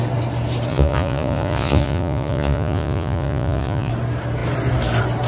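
Vinyl LP jackets being flipped through in a cardboard box: cardboard sleeves sliding and rubbing against each other, with two soft knocks early in the flipping, over a steady low hum.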